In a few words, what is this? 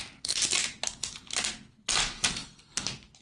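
card pack wrapper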